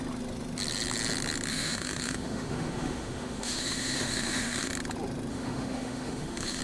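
Fishing reel being cranked in spurts, a whirring that starts and stops three times as a hooked walleye is reeled in, over the steady low hum of the boat's motor.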